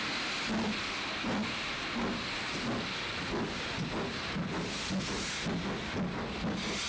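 GWR Castle-class 4-6-0 steam locomotives passing slowly one behind another, working gently with slow, even exhaust beats. Steam hisses throughout, loudest near the start and again about six and a half seconds in.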